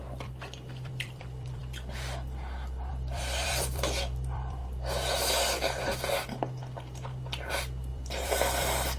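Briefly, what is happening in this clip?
Close-miked eating of rabokki ramen noodles: wet chewing and mouth clicks throughout.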